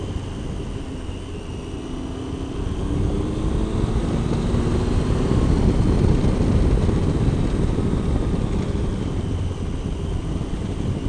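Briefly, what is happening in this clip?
Triumph Tiger 800's three-cylinder engine pulling the motorcycle along a winding road, under heavy wind and road rumble.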